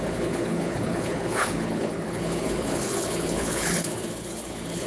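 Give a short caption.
Steady low mechanical drone.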